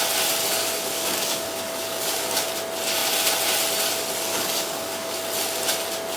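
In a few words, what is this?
breadcrumb rustling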